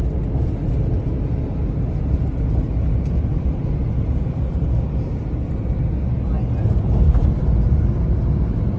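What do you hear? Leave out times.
Steady low rumble of a car driving, heard from inside the moving car on a phone microphone, with faint voices now and then.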